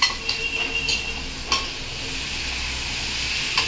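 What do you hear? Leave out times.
Chicken pieces sizzling as they fry with spices in a steel pan, with a steady hiss.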